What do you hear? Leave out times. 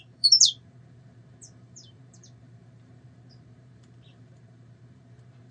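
Saffron finch singing two phrases of rapid, repeated high notes that each sweep downward.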